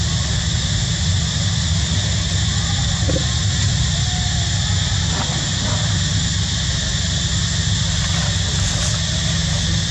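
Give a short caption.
Steady high-pitched insect drone over a low, even hum.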